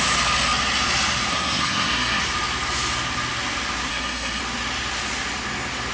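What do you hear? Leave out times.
Loram rail grinder working close by: its rotating grinding stones run on the rail with a steady, harsh grinding noise over the low drone of its diesel engines.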